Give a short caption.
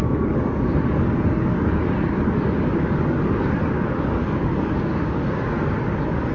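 Boeing 787-8 Dreamliner's jet engines rumbling steadily at a distance as it touches down and rolls out along the runway.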